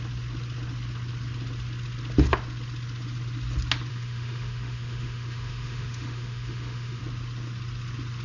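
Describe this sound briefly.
Small parts handled on a workbench: needle-nose pliers and a fuel pump's wire connectors.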